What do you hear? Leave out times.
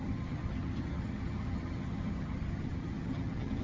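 Inside a Solaris Urbino 12 city bus on the move: engine and road rumble running steadily throughout.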